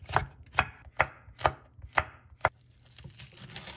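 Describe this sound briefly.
Chef's knife cutting vegetables on a wooden cutting board.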